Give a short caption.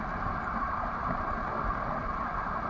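Muffled underwater ambience picked up by a camera submerged on a shallow reef: a steady low rumble and hiss, with a few brief knocks now and then.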